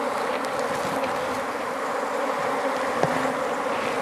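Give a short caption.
Many Africanized honey bees buzzing loudly and steadily around an opened hive, agitated enough to be stinging at the beekeeper's gloves.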